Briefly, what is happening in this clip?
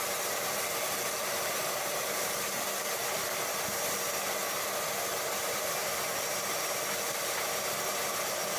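Shop vacuum running, pulling air and sawdust through its hose and a homemade cyclone separator bucket, a steady rushing hum.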